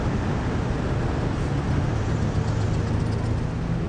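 City bus driving past, its engine giving a steady low hum over the noise of road traffic.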